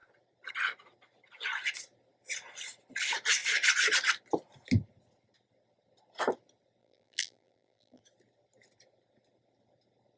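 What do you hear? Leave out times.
Cardstock and patterned paper being handled and rubbed on a cutting mat: intermittent rustles, scrapes and light taps.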